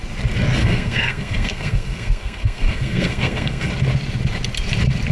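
Mountain bike riding over a rough dirt trail: a steady low rumble of wind and tyres on the camera's microphone, broken by frequent short knocks and rattles as the bike jolts over bumps.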